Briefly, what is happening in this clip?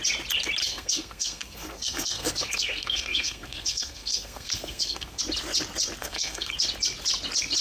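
Close-miked chewing of crisp stir-fried vegetables, with many quick, sharp crunches and wet mouth clicks running on without a break.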